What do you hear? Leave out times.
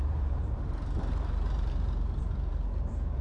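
A dive boat's engines running: a loud, steady low drone.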